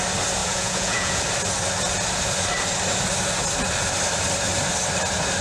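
Victorian Railways J-class steam locomotive J549 approaching with a goods train: a steady rushing noise of the engine working, with steam hissing from around its cylinders.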